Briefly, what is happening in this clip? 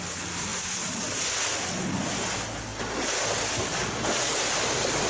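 Boat running under way: water rushing and spraying off the bow wave along the hull, with wind on the microphone and a steady low engine hum underneath.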